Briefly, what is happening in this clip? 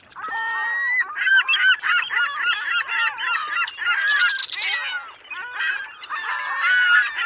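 A large flock of birds calling all at once, many overlapping calls.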